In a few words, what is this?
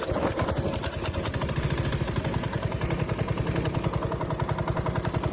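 boat engine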